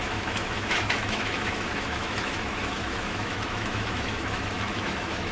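Thick chilli-tomato and oyster sauce simmering and sizzling in a wok, a steady hiss with a few faint pops about half a second in.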